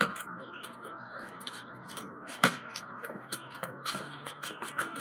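A basketball bouncing during dribbling and play: a few separate sharp thuds, the loudest about two and a half seconds in, over a faint steady low hum.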